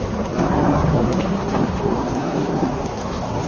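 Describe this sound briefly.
Thunderstorm: steady rain pattering down under long rolling thunder.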